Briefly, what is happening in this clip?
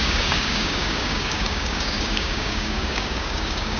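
Steady rain falling on wet pavement.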